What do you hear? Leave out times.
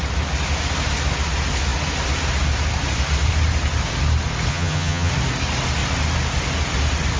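Vehicle driving through tall grass, with a steady low rumble under an even hiss.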